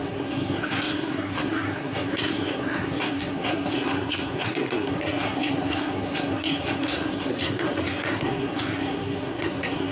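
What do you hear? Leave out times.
Fingers mixing and gathering biryani rice on a plate, giving many small scattered clicks and soft squelchy noises, with mouth sounds of chewing, over a steady low hum.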